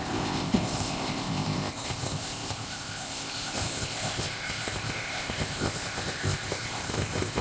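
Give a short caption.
Homemade bandsaw mill running steadily, its blade cutting lengthwise through a plank of old teak.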